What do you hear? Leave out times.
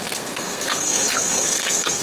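Shallow water trickling and splashing, with wet mud slapping and squelching in short irregular splats as mud is packed by hand into a leak hole in an earthen fishpond dike.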